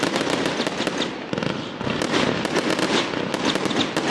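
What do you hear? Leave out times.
Aerial fireworks display.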